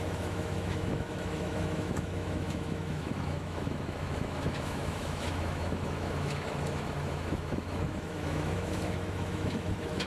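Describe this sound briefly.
A commercial fishing boat's engine running steadily under wind and water noise.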